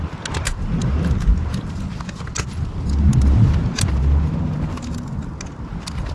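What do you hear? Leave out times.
Metal clinks and rattles of a steel mounting bracket and its bolts being handled and fitted by hand to a motorcycle's pannier rack.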